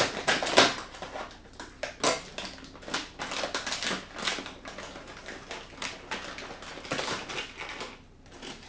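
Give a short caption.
A plastic snack bag crinkling and rustling in the hands as it is pulled open, in irregular bursts of crackling.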